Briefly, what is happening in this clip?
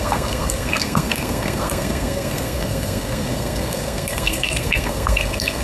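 Pomeranian licking soup broth and small bits of food off a spoon, close to the microphone: faint scattered wet licks, smacks and small chewing clicks. A faint steady hum runs underneath.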